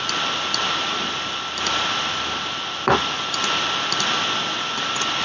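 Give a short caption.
Computer mouse and keyboard clicks: a scattered string of light clicks.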